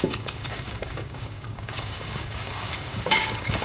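Puppies scrabbling and playing on a tile floor: quick clicks and taps of claws and toys, with a brief high-pitched squeak a little over three seconds in.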